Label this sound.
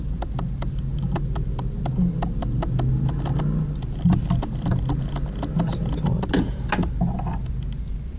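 camera autofocus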